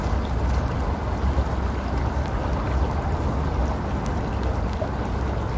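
Steady rush of flowing river water, with a low rumble underneath and a few faint clicks.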